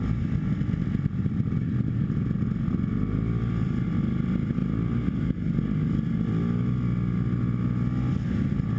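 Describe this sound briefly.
Antique snowmobile's two-stroke engine running under way.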